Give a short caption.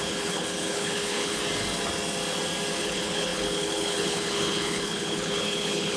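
iRobot Roomba i4 robot vacuum running on a hard floor: a steady hum with a faint high whine, holding an even level.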